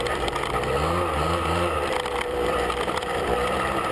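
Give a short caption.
Small moped engine running under way.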